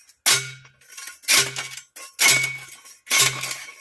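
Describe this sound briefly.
Manual post driver slamming down on a steel stake, driving it into the ground.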